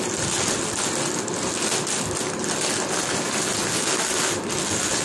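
Plastic courier packaging crinkling and rustling as the parcel is cut open with scissors and a saree in a plastic bag is pulled out, loudest about four seconds in.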